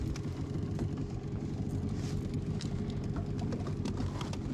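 A boat's outboard motor runs steadily, with a few small clicks on top.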